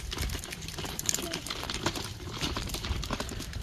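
Footsteps crunching and scuffing on a wet gravel driveway with patches of slushy snow, an irregular run of small crunches.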